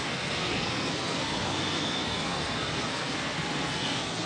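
Steady road traffic noise from many cars, buses, auto-rickshaws and motorcycles moving slowly along a flooded street.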